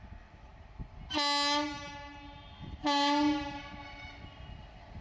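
Indian Railways WAP-4 electric locomotive sounding its horn in two short blasts about a second and a half apart, over the low rumble of the approaching locomotive.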